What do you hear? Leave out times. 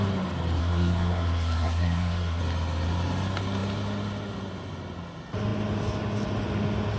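CAT D6R XL bulldozer's diesel engine running hard as the dozer pushes soil with its blade.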